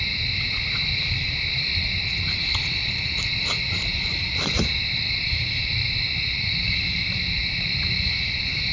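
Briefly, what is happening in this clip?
Steady night chorus of crickets.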